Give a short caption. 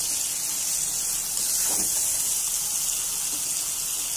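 Chicken and potato curry sizzling steadily in hot oil in a pan, stirred with a metal spatula.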